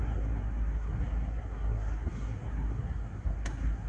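Steady low background rumble with no speech, and a single sharp click about three and a half seconds in.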